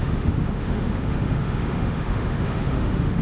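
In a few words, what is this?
wind noise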